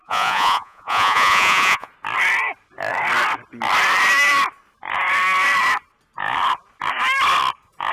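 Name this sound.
pig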